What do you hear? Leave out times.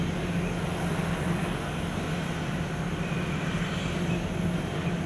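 Jet airliner engines running, a steady hum with swells of hiss.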